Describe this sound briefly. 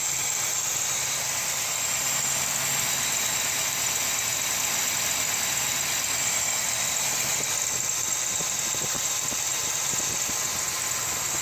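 454 big-block V8 idling steadily on a freshly rebuilt Edelbrock Quadrajet four-barrel carburetor.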